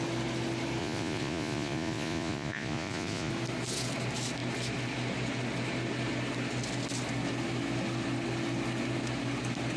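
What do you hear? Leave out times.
Steady low mechanical hum, with faint clicks and small water splashes now and then.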